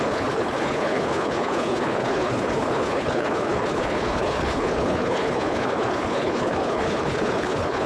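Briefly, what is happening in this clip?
Shallow river running over and around rocks: a steady, even rush of flowing water.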